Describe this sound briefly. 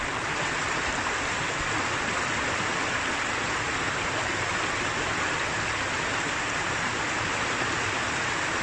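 Shallow mountain river running over rocks and stony riffles: a steady, even rush of water, bright and hissy rather than deep.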